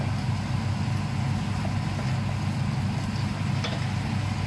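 Steady low rumble from the cooker while noodles and vegetables are stir-fried in a stainless steel wok. A faint tap of the spatula on the wok comes a little before the end.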